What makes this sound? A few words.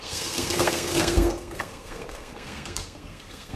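water tap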